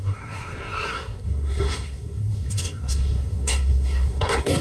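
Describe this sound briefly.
Clothes and wire hangers handled in a wardrobe: scattered clicks and knocks.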